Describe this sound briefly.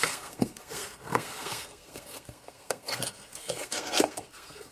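A cardboard tool box being handled and opened by gloved hands: irregular scraping, rubbing and light knocks of cardboard.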